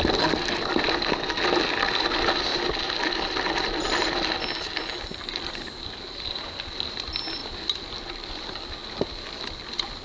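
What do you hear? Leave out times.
Mountain bike rolling over a rough gravel dirt road.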